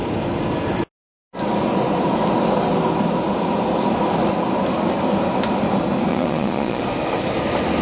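Cabin noise inside an Airbus A321 moving on the ground: a steady rumble from the jet engines and wheels, with a faint steady whine. The sound cuts out completely for a moment about a second in, and drops slightly in level near the end.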